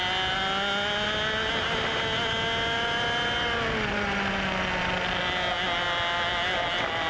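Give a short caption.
Single-cylinder IAME X30 125cc two-stroke kart engine at racing speed.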